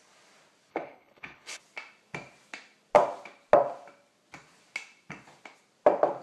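Wooden rolling pin rolled back and forth over dough on a wooden board, knocking sharply on the board with each stroke, about two knocks a second, the loudest around the middle.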